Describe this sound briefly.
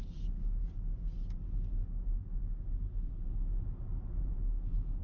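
Steady road and tyre noise from a BMW iX3 electric SUV driving, a continuous low rumble with no engine note.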